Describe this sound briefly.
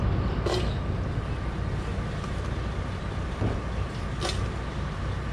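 Fried fish strips being seasoned and tossed in a stainless steel bowl: a few sharp metal clinks.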